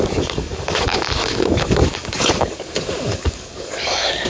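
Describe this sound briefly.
Handling and movement noise of someone climbing into a car's driver seat: scattered knocks, clicks and rustles over a low rumble.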